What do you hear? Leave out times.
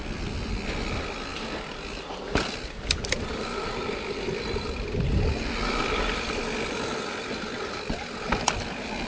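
Mountain bike riding down a dirt singletrack: tyres rolling and crunching over dirt and leaves, with the chain and frame rattling and knocking over bumps.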